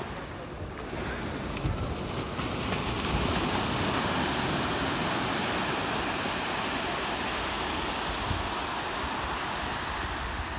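Sea surf washing onto a sandy beach: the hiss of a breaking wave swells about two and a half seconds in and eases near the end. Wind buffets the microphone.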